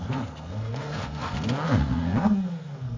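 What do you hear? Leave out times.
Skoda Fabia R5 rally car's 1.6-litre turbocharged four-cylinder engine revving up and down through a hairpin, its pitch rising and falling again and again.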